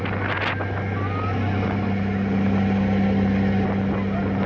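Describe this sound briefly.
Passenger ferry's engines droning steadily under way, a low even hum.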